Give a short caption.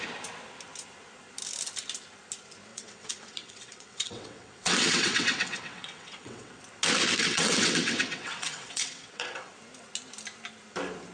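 Black powder pistols firing at uneven intervals from several shooters, about a dozen shots, some in quick pairs, each with a long fading echo.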